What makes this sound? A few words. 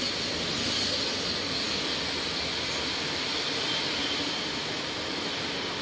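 traffic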